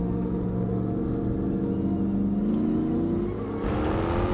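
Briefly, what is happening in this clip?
Ram 1500 TRX's 6.2-liter supercharged HEMI V8 running hard and revving.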